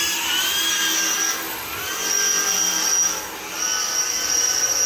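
A power tool whining in three bursts of about a second and a half each, its pitch rising as it spins up.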